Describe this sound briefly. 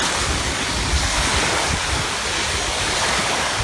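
Small waves lapping and breaking on a sandy shore, with wind buffeting the phone's microphone in uneven low gusts.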